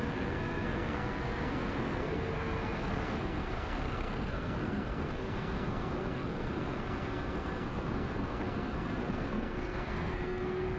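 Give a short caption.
Yamaha R6 inline-four engine holding steady revs at highway speed, under a loud, steady rush of wind on the helmet-mounted microphone.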